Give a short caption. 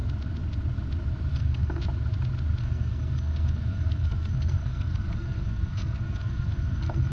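Robin DR400 light aircraft's piston engine and propeller running at low power, a steady low drone heard inside the cabin as the plane rolls along the taxiway.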